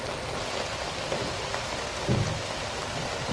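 Kofta meatballs and potato cubes in tomato-paste sauce sizzling steadily in a pot on the stove, a constant crackling hiss.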